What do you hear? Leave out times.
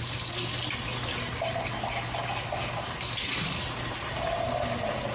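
Kitchen tap running in three short spells as a cup is filled with water.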